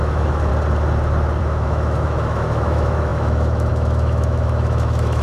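Birkin Seven open sports car's engine running steadily at an even speed while driving, with road noise.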